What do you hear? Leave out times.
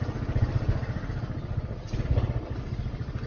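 Small motorcycle engine running steadily at low revs while being ridden slowly, its exhaust giving a rapid, even putter.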